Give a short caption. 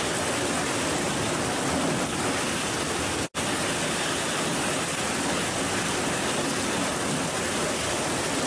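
Heavy rain pouring down in a dense, steady hiss.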